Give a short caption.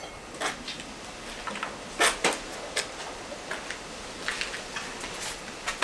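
Scattered knocks and clatter of handling.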